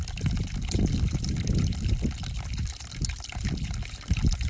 Water trickle
a little fountain i found on the camino de santiago. recording with my phone mic.
ambience, ambient, babbling, brook, bubbling, creek, daytime, drip, field-recording, flow, flowing, forest, gurgle, gurgling, liquid, meditation, meditative, nature, relaxation, relaxing, river, shallow, splash, stream, trickle, trickling, water, woodlands, woods